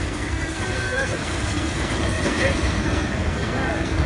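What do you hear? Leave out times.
Freight train of autorack and intermodal well cars rolling past close by: a steady heavy rumble of steel wheels on rail, with frequent short squeaks and squeals from the wheels throughout.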